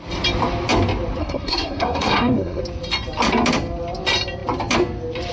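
Metal tools clanking and knocking on a truck wheel during tyre repair: about a dozen irregular strikes, each ringing briefly.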